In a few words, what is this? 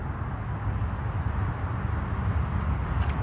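water splash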